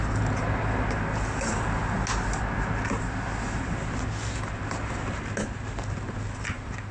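Kittens' claws and paws catching on a corrugated cardboard scratcher as they play: faint, scattered clicks and scratches over a low steady hum.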